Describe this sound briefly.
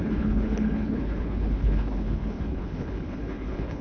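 Jet airliner heard from inside the cabin after landing.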